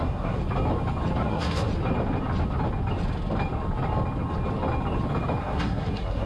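1916 Cowley steam traction engine running under way: a steady mechanical clatter from its motion and gearing, with a few sharp clanks.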